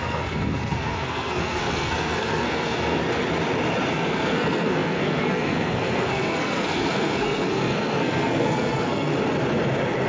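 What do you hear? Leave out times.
Long intermodal freight train of container flat wagons rolling past: a steady, loud rumble and rattle of wagon wheels on the rails.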